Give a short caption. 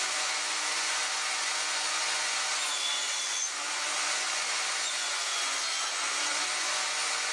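Table saw running and cutting fir boards of a corner shelf as the piece is pushed across the blade. The saw noise is loud and steady.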